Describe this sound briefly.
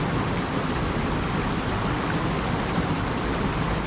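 Mountain stream running over rock ledges into a pool.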